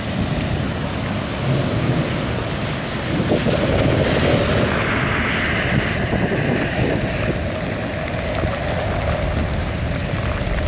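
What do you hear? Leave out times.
Heavy thunderstorm rain pouring down steadily, with wind buffeting the microphone and low rumbling thunder.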